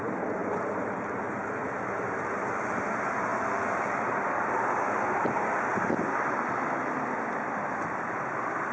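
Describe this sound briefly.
Twin-engine jet airliner passing high overhead.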